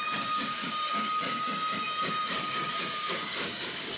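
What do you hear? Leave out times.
Steam locomotive running with a steady rhythmic chuffing and hiss.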